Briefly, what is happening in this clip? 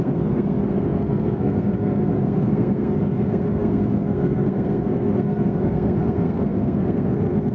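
Cabin noise of an Airbus A340-600 climbing after takeoff: its Rolls-Royce Trent 500 engines and the rushing air make a steady, loud drone with a low hum running through it.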